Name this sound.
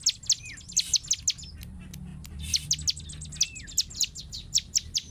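prinia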